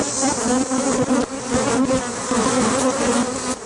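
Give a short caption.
A dense mass of honey bees buzzing in a loud, steady hum as they are released from a removal box onto a hive. The bees are defensive, which the beekeepers suspect may be a sign of partly Africanized bees. A few light knocks come from handling the hive boxes.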